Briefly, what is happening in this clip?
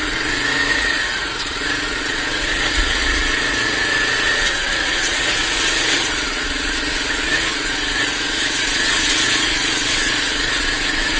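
Honda XR250's single-cylinder four-stroke engine running at a steady pace.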